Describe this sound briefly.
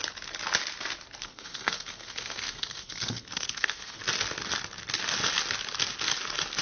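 Crinkling and rustling handling noise as a sports bag is unpacked and handled, with many irregular small clicks.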